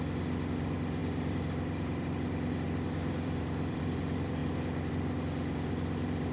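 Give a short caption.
Single-deck bus's diesel engine idling steadily, heard from inside the passenger saloon, with the body and fittings rattling along with it.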